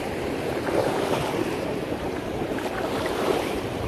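Sea surf washing and sloshing around people wading waist-deep, steady throughout, with wind rumbling on the microphone.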